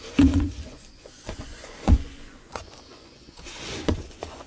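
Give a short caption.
Trading cards and their packaging handled on a table.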